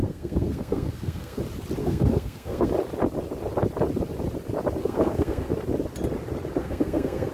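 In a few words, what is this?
wind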